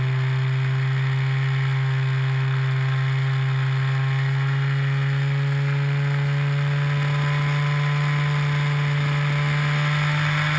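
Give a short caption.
Nitro glow engine of a Big Stik 60 RC airplane in flight, heard onboard over wind rush.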